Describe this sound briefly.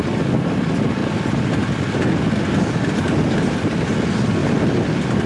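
Steady rushing wind on the microphone and road noise from a moving car pacing a train, with no distinct tones or knocks.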